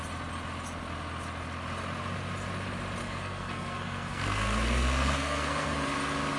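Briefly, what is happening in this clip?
Fiat 480 tractor's diesel engine running steadily.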